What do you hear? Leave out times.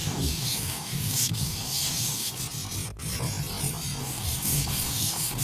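Pen scratching continuously across paper as lines are drawn, broken by four short silent gaps.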